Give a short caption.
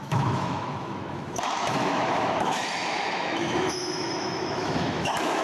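Racquetball doubles rally in an enclosed court: the ball cracks off racquets and walls, echoing in the hall.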